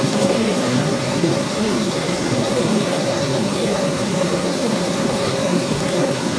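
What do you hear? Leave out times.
Light high-wing airplane's engine and propeller running steadily in flight, heard from inside the cabin.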